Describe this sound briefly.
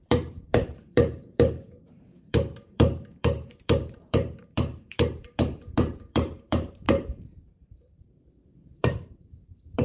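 Mallet striking a steel chisel cutting into stone, roughing out carved lettering.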